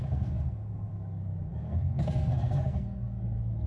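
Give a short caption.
Audi RS7 C8's twin-turbo V8 with a straight-piped Milltek exhaust (downpipes, particulate filter removed) under full-throttle acceleration, heard inside the cabin, its pitch rising through the gear.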